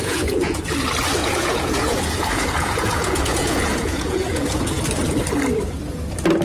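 Water poured from a plastic bucket splashing into a terracotta bowl, starting about half a second in and stopping about five seconds in, with pigeons cooing in the background.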